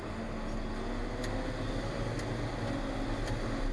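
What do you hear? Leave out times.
John Deere 7800 tractor's six-cylinder turbo diesel engine running, heard from inside the cab.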